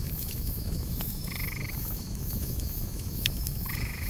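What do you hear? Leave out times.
Wood campfire crackling, with many sharp pops over a low rumble of flames.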